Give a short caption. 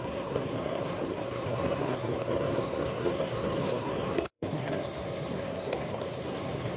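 Bacon frying in a Trangia pan over a gas burner next to a rushing river: a steady hiss and rush throughout.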